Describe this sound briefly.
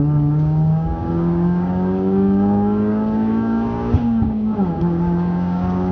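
Honda Fit RS (GE8) 1.5-litre four-cylinder engine heard from inside the cabin, pulling hard in third gear between roughly 4,300 and 5,700 rpm. Its note climbs under throttle and drops quickly several times as the throttle is lifted for corners.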